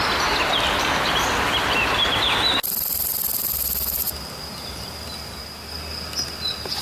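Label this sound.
grasshopper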